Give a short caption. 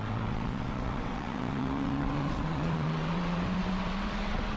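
Cars driving in street traffic, engine and road noise heard through an open car window.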